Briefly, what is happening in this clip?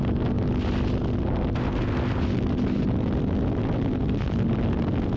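Harley-Davidson V-Rod's liquid-cooled V-twin running at steady highway speed, heard from on the bike, with wind buffeting the microphone.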